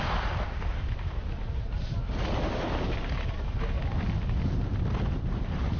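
Wind buffeting the microphone of a skier's camera during a descent, a heavy steady rumble, with the hiss of skis scraping over the artificial snow swelling twice, about half a second and two and a half seconds in.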